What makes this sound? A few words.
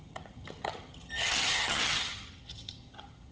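cordless drill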